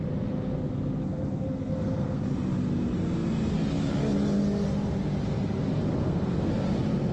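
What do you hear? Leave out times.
Kawasaki Ninja ZX25R's 250 cc inline-four running through an aftermarket Akrapovic exhaust while ridden. The engine note rises and falls again and again as it accelerates and eases off.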